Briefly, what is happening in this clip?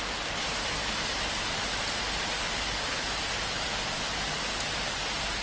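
Heavy torrential rain drumming on a palm-frond thatch roof and pouring off its edge, a steady dense hiss.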